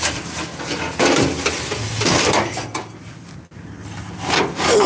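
Handling noise from a phone held close: fingers and clothing rubbing and bumping against the microphone in several short bursts, the loudest near the end.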